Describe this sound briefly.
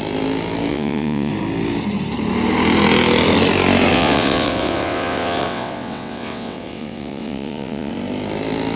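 A racing go-kart engine running laps on a short dirt oval.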